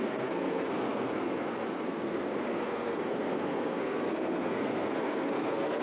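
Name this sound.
wind noise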